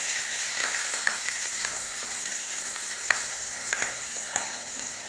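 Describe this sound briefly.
Stuffed puri deep-frying in hot oil in a kadhai, a steady sizzle.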